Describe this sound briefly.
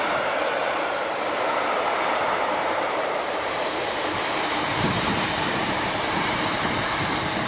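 Class 60 diesel locomotive.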